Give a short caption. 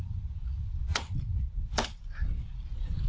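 A hooked machete chopping into the base of sugarcane stalks: about five sharp strikes, spaced irregularly, over a steady low rumble.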